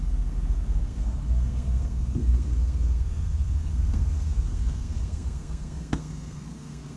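A low rumble with two sharp clicks about two seconds apart, the second louder, as a screw is turned by hand with a screwdriver into a 3D-printed plastic edge guard on a kayak's aluminium crossbar.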